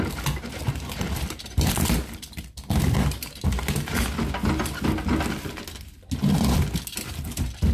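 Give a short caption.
A cardboard shipping box wrapped in packing tape being slit with a box cutter and torn open by hand: a steady run of crinkling, scraping and tearing of cardboard and tape, with sharp rips here and there.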